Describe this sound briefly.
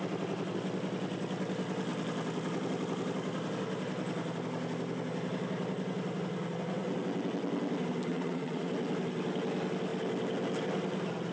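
2012 Honda Fury's 1312 cc V-twin idling steadily through aftermarket Vance & Hines exhaust pipes.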